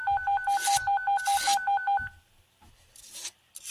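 A rapid string of short dual-tone beeps like telephone keypad (DTMF) tones, about six a second for two seconds after a brief single tone. These are radio signalling tones ahead of an emergency dispatch call, heard over a scanner.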